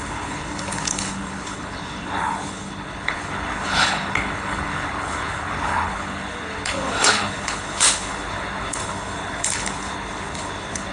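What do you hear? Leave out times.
A metal spoon scraping through flour and clicking against a ceramic plate during mixing, with several sharp clicks of cutlery and crockery.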